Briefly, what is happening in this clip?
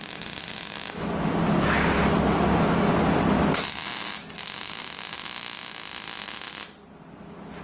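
MIG welder arcing as a quarter-inch steel rod handle is welded onto a coil-spring punch.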